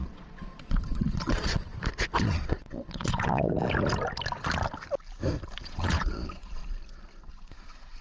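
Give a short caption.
Water splashing and gurgling around a camera at the surface as a freediver kicks with swim fins through shallow water.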